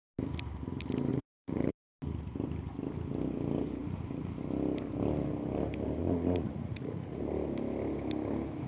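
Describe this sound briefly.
Street traffic wading through a flooded road: car and motorcycle engines running steadily as tyres push through floodwater.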